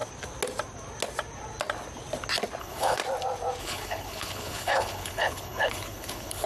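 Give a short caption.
A knife chopping on a cutting board.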